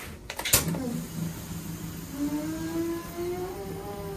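Class 139 electric locomotive being powered up: a sharp clunk of switchgear about a second in, then a steady hum and a motor whine that rises in pitch as it spins up.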